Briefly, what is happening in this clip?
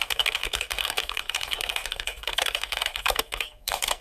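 Fast, continuous typing on a HyperX Alloy Origins Core aluminium tenkeyless mechanical keyboard with HyperX Red linear switches: a dense run of key clacks, broken by a few brief pauses.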